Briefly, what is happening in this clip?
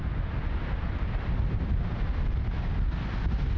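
Strong wind buffeting the microphone in a heavy, constant rumble.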